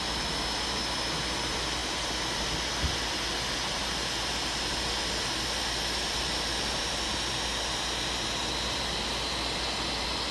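Steady low hiss of room tone with a thin, constant high whine above it, and one faint tick about two and a half seconds in.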